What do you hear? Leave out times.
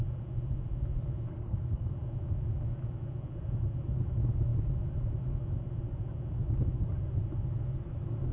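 Wind buffeting an outdoor webcam's microphone: a low, uneven rumble that swells and dips throughout.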